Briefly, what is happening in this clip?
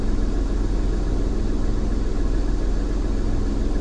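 Car engine idling steadily while the car stands still, a constant low hum heard from inside the cabin.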